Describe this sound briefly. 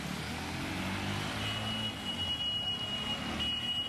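Motor traffic on a rain-wet street: engines of auto-rickshaws and other vehicles running, with tyres on wet road.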